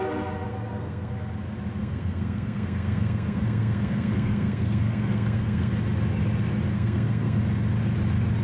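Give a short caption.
CSX diesel freight locomotives approaching and passing, engines running with a steady low drone.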